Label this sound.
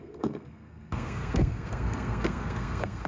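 car door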